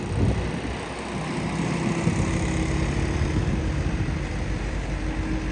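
Minibus engine running steadily, a continuous low hum with a steady drone.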